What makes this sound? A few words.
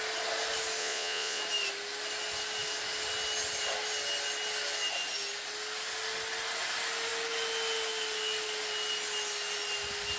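angle grinder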